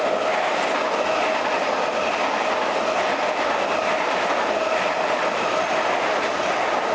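A train passing on the neighbouring rail bridge: a steady loud rumble of wheels on track with a held hum, swelling at the start and holding level throughout.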